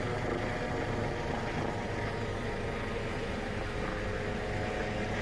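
Airbus H145 helicopter flying overhead, its rotor and turbine engines running with a steady, even sound.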